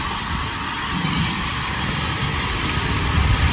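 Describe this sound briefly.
Jeddo Coal Company #85, a 1928 Vulcan 0-4-0 saddle-tank steam locomotive, working its train slowly away, heard as a steady low rumble.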